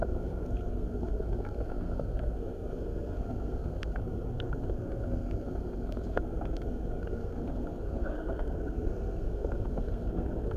Birštonas, Lithuania, the dam underwater
Underwater microphone near small dam